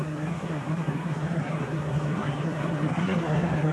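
Unlimited hydroplane racing boats running flat out on the water, a steady engine drone that grows slowly louder.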